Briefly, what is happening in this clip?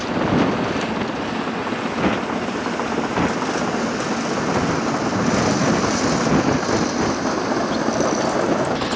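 Heavy diesel earthmoving machinery at work: a diesel engine running under load with rattling and clanking.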